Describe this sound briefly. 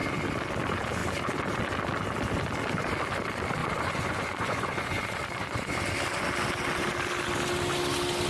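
Motor boat engine running steadily over the rush of water and wind.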